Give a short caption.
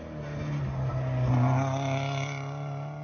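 Rally cars at full attack on a tarmac stage, one after another: engines revving hard, the pitch climbing and dropping through gear changes and braking as each car comes through and passes by.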